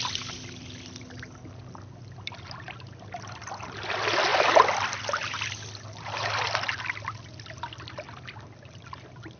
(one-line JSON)
{"title": "Costabela, Rijeka, sea", "date": "2010-03-13 14:06:00", "description": "sea sounds on the beach.", "latitude": "45.35", "longitude": "14.35", "timezone": "Europe/Zagreb"}